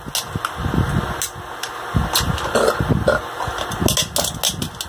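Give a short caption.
Close-up eating sounds: many sharp clicks and cracks as a boiled claw's shell is broken and picked apart by hand, over wet chewing and lip smacking.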